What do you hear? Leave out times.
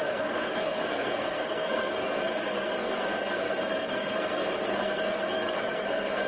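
Aluminium alloy wheel turning on a 1942 lathe while a radius steel skims its face: a steady scraping with a steady ringing tone over it.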